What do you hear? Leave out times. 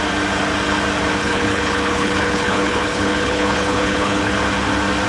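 Beko WTK104121W washing machine spinning its drum in the final spin: a steady motor hum with a few held tones over a rush of air and tumbling laundry, one tone creeping slightly higher in pitch.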